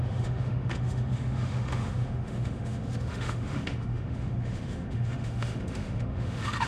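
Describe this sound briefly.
A vehicle engine running steadily.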